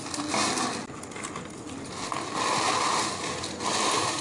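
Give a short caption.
Crisp fried besan sev (gram-flour noodle snack) crushed and broken by hand on a steel plate.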